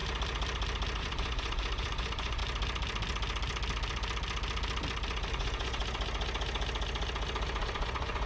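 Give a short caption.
The 2.7-litre three-cylinder diesel engine of a 1966 David Brown 880 Selectamatic tractor running steadily, heard close up beside the engine block.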